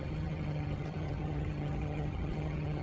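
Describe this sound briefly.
John Deere 2025R compact tractor's three-cylinder diesel running steadily, heard from inside the cab. A higher hum comes in and drops out several times as the hydraulics work the front snow plow blade.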